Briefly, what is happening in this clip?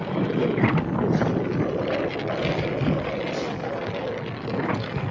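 Wind rushing over an action camera's microphone on a moving road bike, mixed with the steady noise of tyres on asphalt, with a few brief clicks scattered through.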